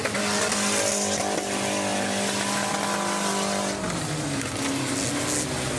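Demolition derby car engine revving hard, held at steady high revs for about four seconds and then dropping and wavering.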